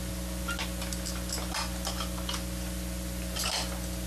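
Guitar amp idling with a steady mains hum and hiss, with a scattered run of light clicks and knocks as an electric guitar is lifted off its stand and its cable moves. The two loudest knocks come just under two seconds in and near the end.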